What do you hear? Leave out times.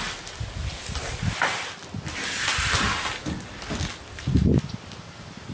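Self-adhered flexible window flashing (sill wrap) being handled, peeled and pressed down around a window sill: bursts of crackling and rustling, with scattered knocks.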